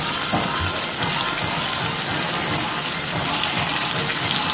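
Flour-coated king fish steaks frying in hot oil in an aluminium pot: a steady sizzle with fine crackling.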